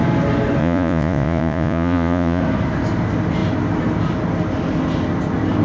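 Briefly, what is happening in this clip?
Noisy rear differential of a BMC Belde 285CB city bus whining, heard inside the cabin over the running Cummins ISBe 6.7 diesel and road noise.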